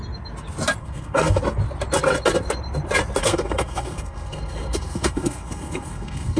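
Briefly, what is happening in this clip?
Irregular clicks, taps and knocks of hands handling wiring and plastic parts on a wall-mounted alarm control panel.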